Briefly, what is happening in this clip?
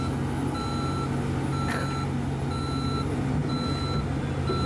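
Heavy diesel earthmoving machinery running steadily.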